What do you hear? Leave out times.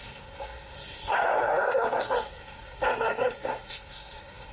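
A dog barking.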